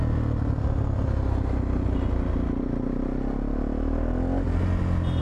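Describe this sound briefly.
KTM Duke 390's single-cylinder engine running through an Akrapovič long-can slip-on exhaust fitted with a dB killer, rising in pitch several times as the bike accelerates on the road. The exhaust note is kept quiet by the dB killer.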